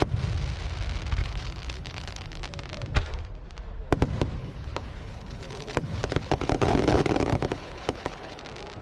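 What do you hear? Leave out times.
Aerial fireworks shells bursting.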